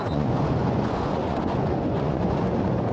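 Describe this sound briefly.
Wind buffeting the microphone, a steady rushing noise.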